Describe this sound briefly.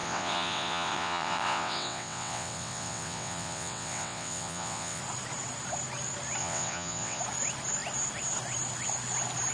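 Small waves lapping and splashing at a lake's sandy shore.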